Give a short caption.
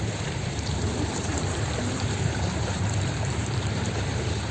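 Steady rushing of wind and sea water, with low gusts of wind buffeting the microphone in the later part.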